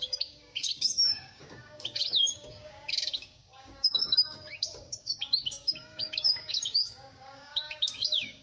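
European goldfinch singing: fast twittering phrases of quick, high, sliding notes, broken by short pauses.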